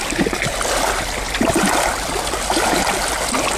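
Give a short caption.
Small waves lapping and sloshing at the edge of a reservoir, an irregular run of soft splashes.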